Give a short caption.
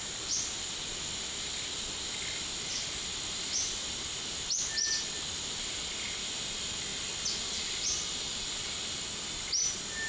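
Wildlife ambience: a steady, high-pitched insect drone.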